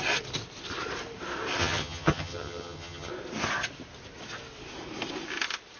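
Socket wrench and extension bar clicking and scraping against metal while undoing an exhaust manifold bolt, with one sharp knock about two seconds in.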